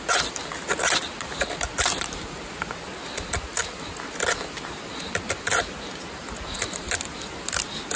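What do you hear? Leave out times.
A thin stick is shaved by drawing it against an ESEE CR 2.5 knife blade fixed upright in a stump.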